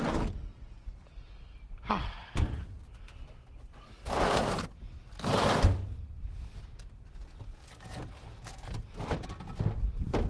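Heavy scrap items being shoved and dragged into place as they are loaded: several short scraping slides and thunks, the loudest about halfway through, then lighter knocks.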